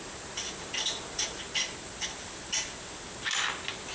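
Light, scattered metallic clicks and taps of steel lug nuts being handled at a wheel hub, ready to be threaded onto a newly fitted wheel stud; the clicks come irregularly, with a slightly louder clink about three and a half seconds in.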